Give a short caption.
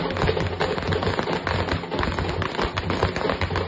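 Firecrackers bursting on the road in a rapid, unbroken run of sharp bangs and crackles that lasts throughout.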